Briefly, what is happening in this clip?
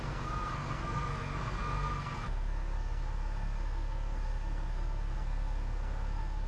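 Massey Ferguson 6290 tractor engine running, heard from inside the cab while it pulls a loaded grain trailer.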